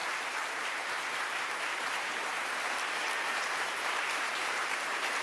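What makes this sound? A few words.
applause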